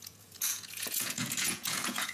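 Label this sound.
plastic wrapping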